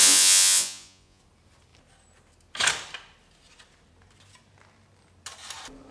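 Kobalt air impact wrench briefly triggered: a loud hissing whir for under a second that then dies away. Nearly two seconds later comes a sharp snap as the wheel cover is pulled off the wheel, and near the end a weaker scrape.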